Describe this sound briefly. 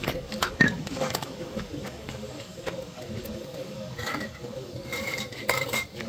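Stick (arc) welding.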